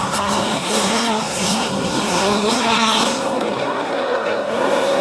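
Several 1/5-scale petrol RC buggies racing, their small two-stroke engines buzzing with pitch rising and falling as they throttle up and back off.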